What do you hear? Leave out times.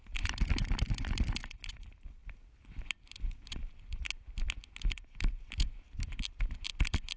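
Knocks and rattles from a GoPro Hero3 strapped to a running giant schnauzer's fetch harness: rapid, irregular thumps and clicks as the dog moves.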